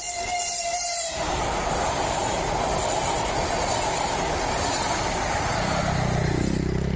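ES2G Lastochka (Siemens Desiro RUS) electric multiple unit sounds one short horn blast on approach, then passes close at speed with a loud, steady rush of wheels on rail and air.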